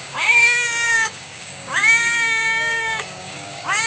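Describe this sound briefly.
Tabby-and-white cat meowing loudly and over and over, asking for food.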